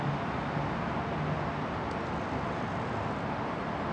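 Steady ambient background noise: an even hiss with a faint low hum underneath.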